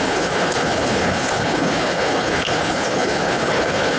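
Steady hiss of rain falling, with a few faint clicks from a knife working mustard onto crackers.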